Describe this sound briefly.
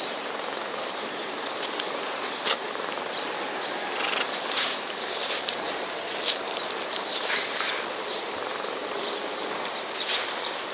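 Domestic cat purring steadily.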